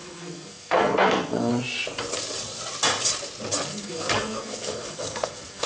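A spoon stirring and scraping around a metal pot of vegetables sautéing in oil on low heat, a run of quick scrapes starting about half a second in, over a faint sizzle.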